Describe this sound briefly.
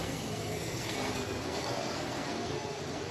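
A pack of open-wheel dirt-track race cars at racing speed, several engines running at once, their pitch rising and falling as the cars rev through the turns and pass by.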